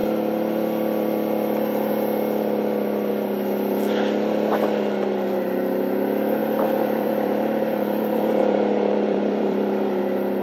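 ATV engine running steadily at low, constant speed, a level engine hum with a few faint clicks.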